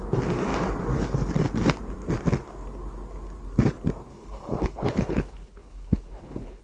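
Soft rustling close to the microphone, the sound of clothing moving with the body, with scattered small clicks. The rustling fades after about two seconds, and a few light clicks continue to the end.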